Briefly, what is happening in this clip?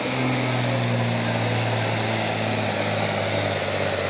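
A farm stock pulling tractor's diesel engine running flat out under heavy load as it drags a weight-transfer sled.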